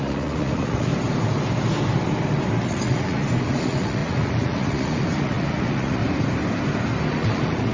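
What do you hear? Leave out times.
Automatic wire clothes-hanger forming machine running: a steady, even mechanical noise with no distinct separate strokes.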